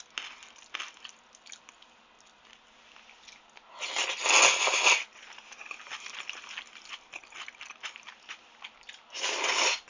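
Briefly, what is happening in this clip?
Close-miked mouth sounds of eating black bean sauce noodles (ganjjajang).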